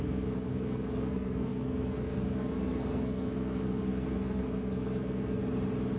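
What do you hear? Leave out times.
Cessna 400 Corvallis's turbocharged six-cylinder Continental TSIO-550 engine and propeller running steadily in flight, heard inside the cockpit.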